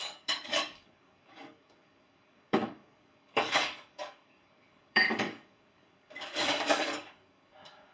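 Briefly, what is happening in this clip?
Dishes and cutlery clattering as a dishwasher is unloaded, in about six short bursts with pauses between.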